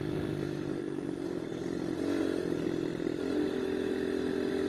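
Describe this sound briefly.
Viper 150cc dirt bike engine pulling hard.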